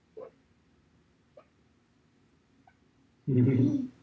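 A quiet room with a few faint short sounds, then a loud burst of laughter near the end.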